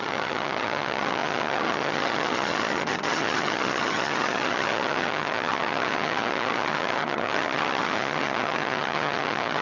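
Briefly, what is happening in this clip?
Steady rushing noise inside a car's cabin.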